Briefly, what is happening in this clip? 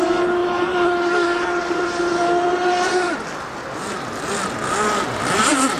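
Small two-stroke nitro engines of RC offshore racing boats running flat out, a high, steady buzzing note.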